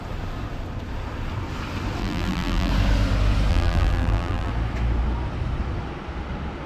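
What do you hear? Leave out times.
Street traffic noise, with a vehicle passing close by.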